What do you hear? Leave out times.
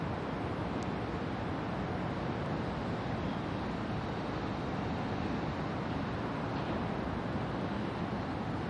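Steady outdoor background noise, an even rumbling hiss with no distinct events or tones.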